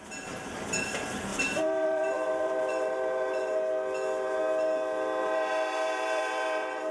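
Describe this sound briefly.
EMD GP-9 diesel locomotive's air horn sounding a series of long and shorter blasts, as for a road crossing.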